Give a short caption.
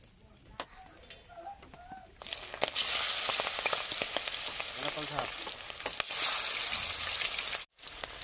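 Fish steaks frying in hot mustard oil in an iron kadai.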